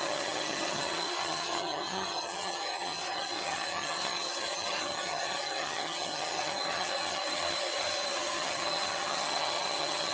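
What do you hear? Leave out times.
Handheld electric paint sprayer running without a break as it sprays a coat of paint onto a wooden cabinet, a steady hiss with a constant whine in it.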